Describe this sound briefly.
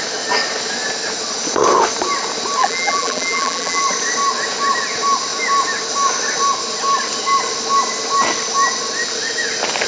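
Tropical forest ambience.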